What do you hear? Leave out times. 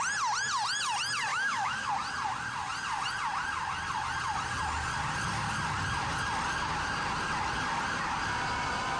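Police car siren on an emergency run. It opens with a harsh, steady horn blast.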